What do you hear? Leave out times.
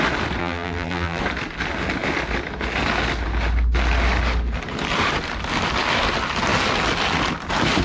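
Crumpled packing paper crinkling and rustling as it is handled and pushed aside.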